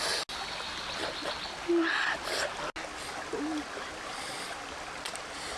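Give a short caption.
Boiled freshwater mussel shells clicking and scraping against each other now and then as they are picked up and pulled open, over a steady rush of flowing stream water.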